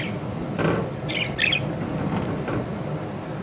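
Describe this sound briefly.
Budgerigar giving a few short, squawky chirps, with splashing from bathing in a shallow dish of water.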